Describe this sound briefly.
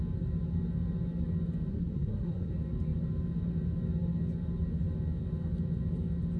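Steady low cabin hum of an Airbus A321 on the ground, with its jet engines running at low power as it taxis. The hum stays even, with a low droning tone and no spool-up.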